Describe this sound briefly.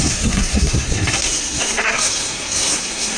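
Bubble wrap and plastic packing crinkling and rustling as a wrapped mixer-grinder jar is pulled out of a cardboard box and handled. There are irregular bumps of handling throughout.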